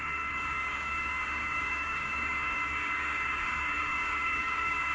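Steady hiss and low hum of a mission-control radio loop between transmissions, with a few faint steady high tones.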